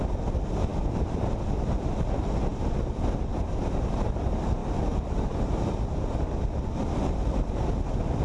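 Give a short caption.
Steady wind rush on the microphone of a camera mounted on a vehicle moving at highway speed, with road and engine noise beneath.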